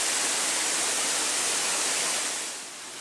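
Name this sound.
waterfall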